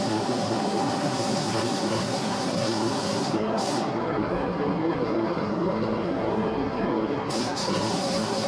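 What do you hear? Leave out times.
Compressed-air hiss of a gravity-feed paint spray gun applying paint, over a steady machine hum with several fixed tones.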